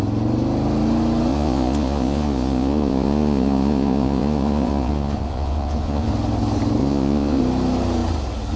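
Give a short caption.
ATV engines running, their pitch rising and falling again and again as the throttle is worked on rough ground, over a steady low rumble.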